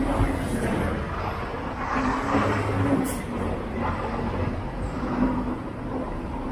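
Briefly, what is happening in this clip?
Road traffic passing close by.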